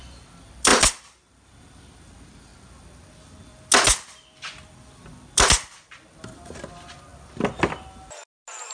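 Brad nailer firing nails into the thin pine slats of a lantern frame: three sharp bangs a couple of seconds apart, each a quick double crack, then two lighter ones near the end.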